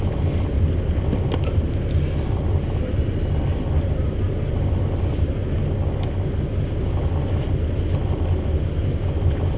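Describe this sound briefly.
A boat's inboard engines idling, a steady low rumble with a few faint clicks over it.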